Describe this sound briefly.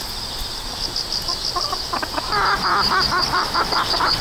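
Chickens clucking and calling over a steady, high, fast-pulsing insect trill. A few sharp clicks come before the trill starts.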